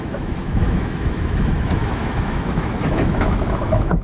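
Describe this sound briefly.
Wind buffeting the microphone and the sea rushing past the hull of a sailing yacht going fast in rough water.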